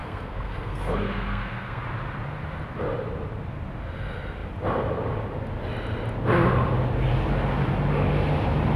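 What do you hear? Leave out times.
Footsteps on a snowy, slushy sidewalk.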